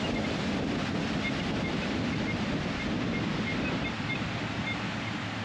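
Wind rushing over the microphone, a steady noise.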